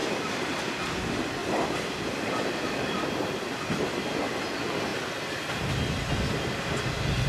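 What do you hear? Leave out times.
Intermodal freight train rolling past, its steel wheels running on the rails in a continuous rumble and clatter.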